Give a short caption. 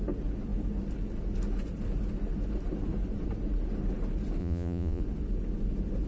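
A vehicle running along a road: a steady low rumble of engine and road noise.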